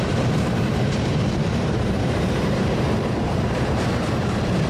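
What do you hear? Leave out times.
Freight train passing close by.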